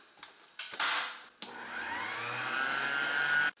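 Electric stand mixer with a wire whisk beating chilled whipped cream: a sharp knock about a second in, then the motor runs steadily with its pitch rising as it picks up speed, cutting off abruptly near the end.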